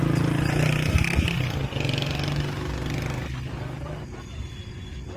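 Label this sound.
vehicle engine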